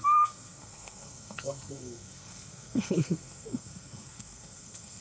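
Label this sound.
animal call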